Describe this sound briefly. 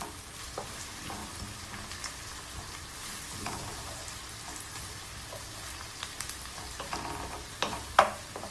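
Chopped onions sizzling in hot fat in a nonstick wok: a steady frying hiss. Over it come repeated knocks and scrapes of a wooden spatula stirring against the pan, in bunches.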